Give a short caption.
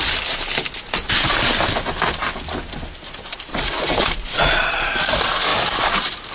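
Crinkling and rustling of window covers being handled and pressed into the rear windows of an SUV, with scattered small knocks and the rustle of bedding and clothing.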